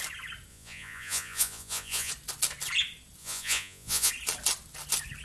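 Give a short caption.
A 7x7 Rubik's cube being turned rapidly in the hands.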